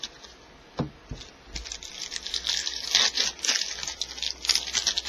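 Foil wrapper of a baseball card pack being torn open and crinkled. A few light taps come first, then dense crinkling starts about a second in and grows louder toward the end.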